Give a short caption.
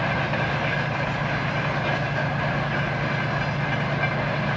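2TE10 twin-section diesel locomotive's two-stroke opposed-piston engines pulling a freight train, a steady low drone that slowly fades as the locomotive moves away and the wagons roll past.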